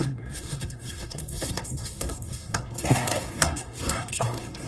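Toilet water supply line's coupling nut being threaded and tightened onto the tank's fill valve: soft scraping with a run of small irregular clicks, and a sharper click near the end.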